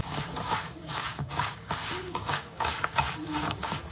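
Hands rubbing oil into coarse semolina in a stainless-steel bowl: a run of gritty rustling and scraping strokes, several a second. It is the rubbing-in stage of harcha dough, where the oil is worked into the dry semolina before milk goes in.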